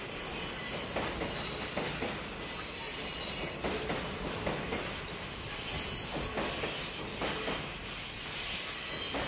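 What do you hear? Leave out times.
Diesel-hauled container freight train passing on a curve.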